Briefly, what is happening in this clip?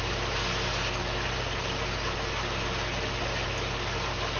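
Steady trickle of water running into a small koi show tub, with a low steady hum underneath.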